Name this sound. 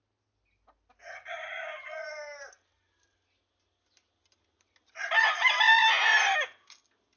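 rooster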